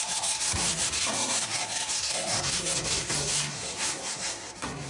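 A wet scrub sponge scouring a stainless steel sink coated in powdered cleanser, in a rapid run of rasping back-and-forth strokes.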